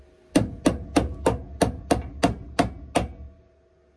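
Hammer striking the steel inner sill of a car body, nine sharp metallic blows at about three a second, each with a short ring.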